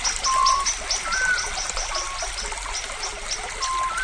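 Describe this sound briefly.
Steady rush of running water.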